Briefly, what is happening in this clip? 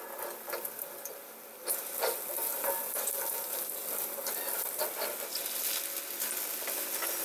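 Coated chickpeas frying in hot oil in a metal kadai: a loud, steady sizzle with a metal spatula stirring and scraping.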